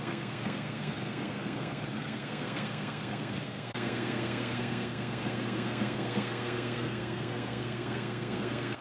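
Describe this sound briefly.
Electric food slicer (cutter) running steadily with a low motor hum as it shreds tangerine peel into strips.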